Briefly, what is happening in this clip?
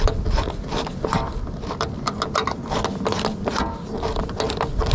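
Irregular metal clicks and light scrapes of a socket driver and wrench tightening the clamp bolt on the storm collar around a stainless chimney pipe.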